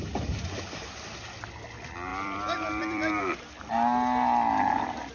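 Cow mooing twice in long calls, about two and three and a half seconds in. A loud knock comes right at the start.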